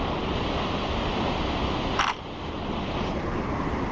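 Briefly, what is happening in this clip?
Steady rushing roar of a large waterfall, a constant even noise.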